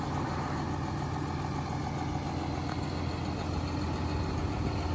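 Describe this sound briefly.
John Deere 7530 tractor's six-cylinder diesel engine idling steadily.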